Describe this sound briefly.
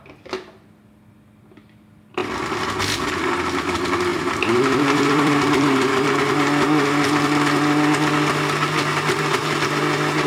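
Countertop electric blender grinding raw pork fat and lean meat in three runs.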